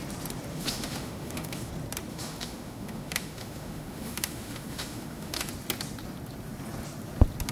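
Hail falling: a steady hiss of small hailstones with scattered sharp clicks of individual stones striking hard surfaces, and one louder thump near the end.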